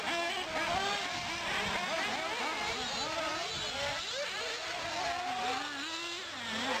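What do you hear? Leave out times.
Several radio-controlled racing buggies' small engines running hard around the track together, their overlapping high-pitched whines rising and falling constantly as they accelerate and back off through the corners.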